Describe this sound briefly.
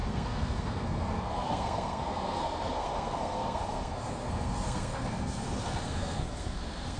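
GB Railfreight Class 66 diesel locomotive and its freight train passing close, with a steady rumble and the wagons clattering over the rail joints.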